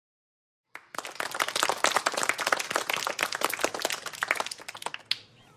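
A group of children clapping together, starting abruptly about half a second in and fading out near the end.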